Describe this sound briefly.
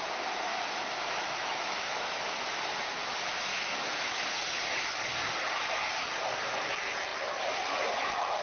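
F/A-18C Hornet's twin F404 jet engines at takeoff power.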